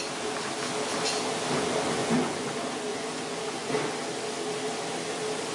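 Fish fillet simmering in broth in a frying pan over a gas burner: a steady hiss with a low hum under it and a few light pops.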